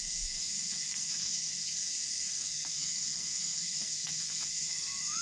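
A steady, high-pitched insect chorus with a faint steady tone running under it. Near the end a single bird whistles, rising, and a few faint ticks sound along the way.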